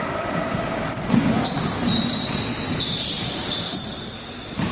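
Basketball game on a hardwood court: the ball bouncing and sneakers squeaking on the floor, with players' voices, echoing in a large gym hall.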